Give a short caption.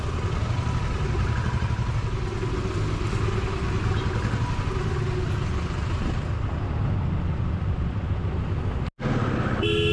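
Motorcycle engine running at low speed in slow, congested street traffic, a steady low thudding throughout.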